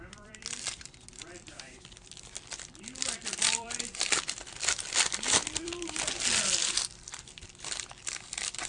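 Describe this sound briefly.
Shiny foil trading-card pack wrappers crinkling in repeated irregular bursts as packs are pulled open by hand.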